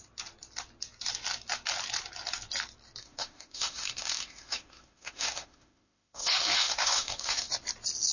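Scrapbook paper rustling and crinkling as a pack is handled, in two spells of dense crackling with a short pause about two-thirds of the way through.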